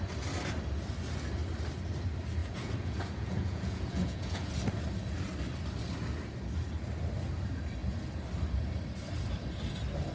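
Freight cars, tank cars and covered hoppers, rolling past at close range: a steady low rumble of steel wheels on the rail, with a few light clicks.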